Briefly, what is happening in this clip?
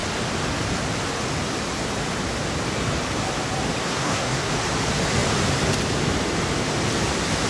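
Heavy typhoon rain and wind, a steady, even downpour noise.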